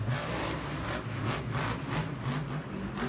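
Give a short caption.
Monster truck's supercharged V8 engine revving hard over and over during a freestyle run, its pitch rising and falling with each burst of throttle, cut through by sharp cracks.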